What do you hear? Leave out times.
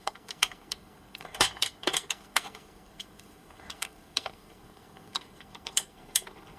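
Irregular sharp metallic clicks and clinks as a BSR UA15SS record changer is taken apart by hand: a small tool working retaining clips off and the cam gear wheel being lifted off the centre spindle.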